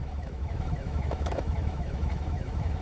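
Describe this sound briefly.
Scattered clicks and taps of hand tools and electrical hardware being handled during conduit and light-fixture installation, over a faint steady hum.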